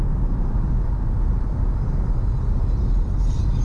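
Steady low rumble of a car driving along a city street: road and engine noise heard from inside the moving car. A brief higher hiss comes about three and a half seconds in.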